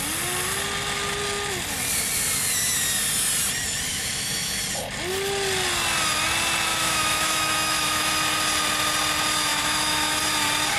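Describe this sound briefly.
Electric motors of a Huina alloy RC excavator whining as the boom, arm and bucket move.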